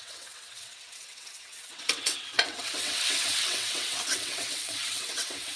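Onion-tomato masala with freshly added ground spices sizzling in hot oil in a metal kadai while a metal spoon stirs it, scraping and knocking against the pan. The sizzle grows louder about two seconds in, with a few sharp clicks of the spoon on the metal.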